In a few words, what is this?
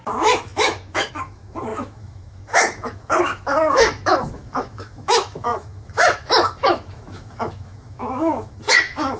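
dog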